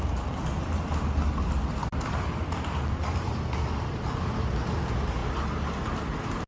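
Horses' hooves clip-clopping at a walk on an asphalt street, a quick, continual patter of hoofbeats.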